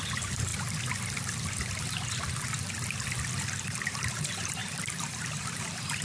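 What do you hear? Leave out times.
Small stream flowing steadily.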